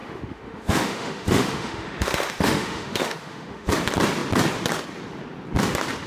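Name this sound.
firework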